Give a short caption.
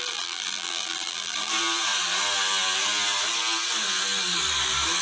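Dremel rotary tool with a metal cut-off disc grinding through a steel knife blade held in a vise: a loud, high grinding whine whose pitch wavers as the motor slows and speeds under the load.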